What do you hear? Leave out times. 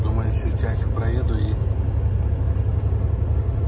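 Steady low rumble of a semi-truck's engine and tyres heard from inside the cab while cruising on the highway. A voice comes through briefly now and then.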